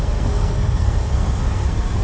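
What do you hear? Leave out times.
Compressed air hissing through a tire inflator chuck held on a semi-trailer tire's valve stem, fed from the tractor's trailer air supply line, over a steady low vehicle rumble.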